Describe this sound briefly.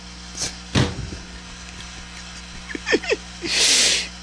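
Short giggles and breathy exhales close to a handheld microphone.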